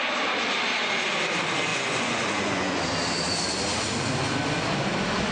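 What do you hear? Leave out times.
Airbus A321-200 airliner's jet engines on landing approach, passing low overhead.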